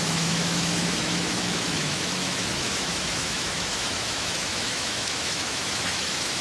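Steady heavy rain falling, an even hiss of drops on hard surfaces.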